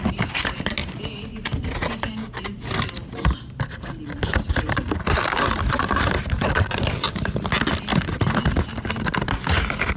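Clear plastic blister packaging crackling and clicking as it is handled, while a fidget spinner is pressed back into its plastic tray. A denser stretch of crinkling comes about four and a half to six and a half seconds in.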